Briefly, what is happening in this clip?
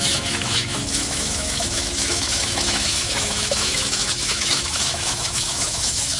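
A jet of water from a garden hose nozzle spraying onto artificial rock and concrete walls while a fish pond is rinsed clean.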